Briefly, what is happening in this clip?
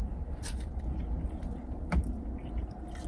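Close-up biting and chewing of a crispy fried chicken sandwich.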